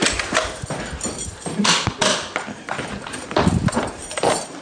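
Toy dart blasters being fired during a game: irregular short clicks and knocks of the blasters and landing darts, with brief scuffling as the players move and grab darts.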